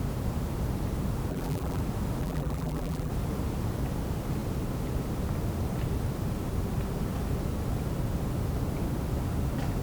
Berlin: Vermessungspunkt Friedel- / Pflügerstraße - Klangvermessung Kreuzkölln ::: 26.10.2011 ::: 03:12
26 October 2011, 03:12